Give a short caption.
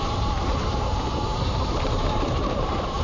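Electric dirt bike being ridden: the motor whines at a few steady pitches that drift slightly with speed, over a constant rumble and rattle of the bike on rough ground.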